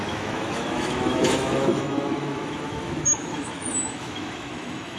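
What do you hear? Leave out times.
Double-decker electric street trams running along their tracks amid steady city street noise.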